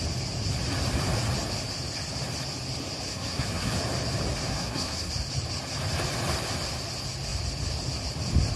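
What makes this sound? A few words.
wind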